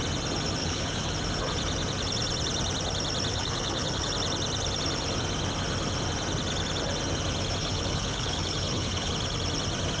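Distant 3TE10M diesel locomotive, its two-stroke 10D100 engines running as a low steady drone while it approaches slowly. Over it comes a dense, high, rapidly pulsing chirring of insects in the grass.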